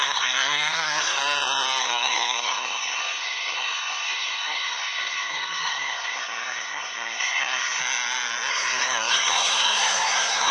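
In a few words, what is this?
model engine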